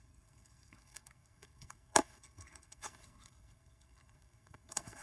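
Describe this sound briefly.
Paper sticker sheets and planner pages being handled: scattered rustling, peeling and light taps of paper on a desk.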